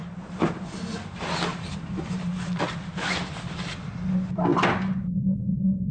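Scraping and rustling of things being handled in a wooden drawer: a sharp knock about half a second in, then several rubbing strokes, the loudest near the end. These cut off abruptly, leaving a low steady hum.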